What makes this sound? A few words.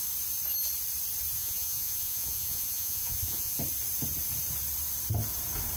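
air leak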